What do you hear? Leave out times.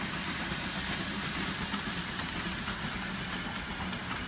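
A steam-hauled passenger train passing close by: a steady rumble of the locomotive and carriages on the rails, growing a little louder as it comes past.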